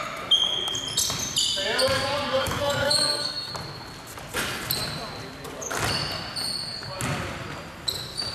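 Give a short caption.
A basketball bouncing on a wooden indoor court during a game, with players' voices calling out, in the reverberant sound of a large sports hall.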